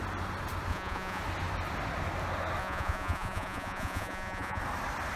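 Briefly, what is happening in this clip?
Steady road traffic noise.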